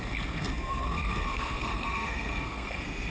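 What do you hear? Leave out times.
Choppy sea water lapping and sloshing against a plastic fishing kayak's hull, with low wind rumble on the camera microphone.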